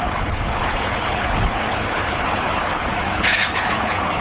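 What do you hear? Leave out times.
Fire engine running steadily at the kerb with its pump on, water from a side discharge outlet pouring onto the pavement.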